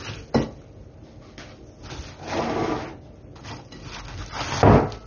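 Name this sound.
cling film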